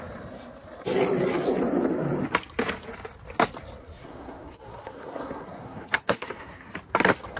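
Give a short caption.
Skateboard wheels rolling on concrete pavement, broken again and again by sharp clacks of tricks: tail pops, the board hitting concrete, and landings.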